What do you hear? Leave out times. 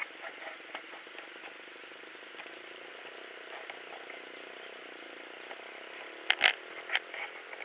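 Motorcycle riding over a rocky, puddled dirt road, with irregular clattering knocks and rattles from the bumps.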